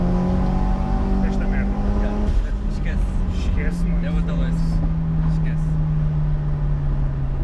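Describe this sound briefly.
Mitsubishi Lancer Evo VIII's turbocharged four-cylinder engine heard from inside the cabin.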